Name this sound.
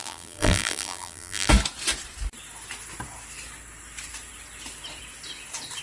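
knocks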